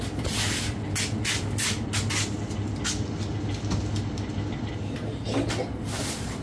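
A plastic bag of fruit rustling and crinkling as it is handled and carried, with scattered clicks and knocks, over a steady low hum.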